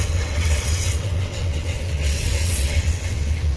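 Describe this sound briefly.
Double-stack container well cars of a Union Pacific intermodal freight train rolling past, a steady low rumble of steel wheels on rail.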